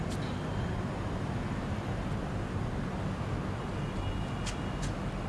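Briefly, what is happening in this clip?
Steady low rumble of city traffic.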